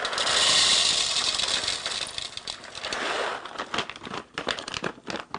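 Whole coffee beans poured from a bag into a Baratza Vario Plus grinder's hopper: a dense rattling patter for about three and a half seconds, loudest about half a second in. After that come scattered clicks and rustles of the bag.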